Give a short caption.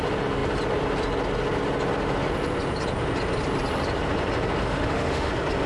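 Steady cab noise of a semi truck driving at highway speed on a snow-covered road: diesel engine drone mixed with tyre and road noise.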